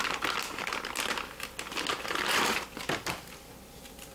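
Clear plastic zip bag crinkling and rustling in irregular bursts as sanding belts are pulled out of it and handled, dying down over the last second.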